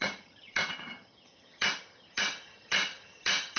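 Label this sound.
forge hammering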